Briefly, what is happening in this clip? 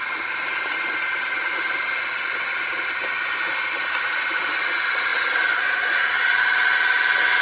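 RC model Schlüter 1250 VL tractor running, its Benedini sound module playing a diesel tractor engine through a small onboard speaker, mixed with the model's drive gearing.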